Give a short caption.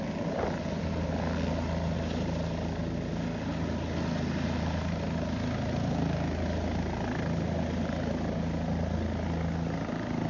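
Light helicopter's rotor and turbine running at lift-off power as it rises off the pad, hovers low and flies away.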